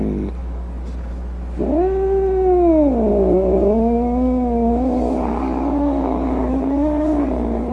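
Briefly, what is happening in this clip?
A cat calling in long, drawn-out cries that rise and fall in pitch.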